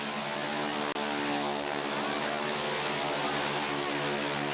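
Propeller aircraft's piston engine running loud and steady at a constant pitch.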